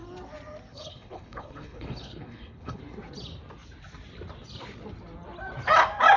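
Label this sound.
chicken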